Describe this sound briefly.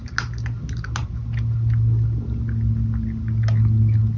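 A cat eating from a ceramic bowl.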